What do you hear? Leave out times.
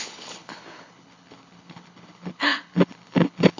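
Corgi tugging and mouthing at her dog coat: the coat's fabric rustles and scuffs.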